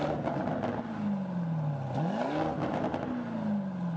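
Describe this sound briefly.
Lamborghini Urus's twin-turbo V8 revved again and again through a Fi Exhaust valvetronic catback with the valves open in Corsa/Sport mode.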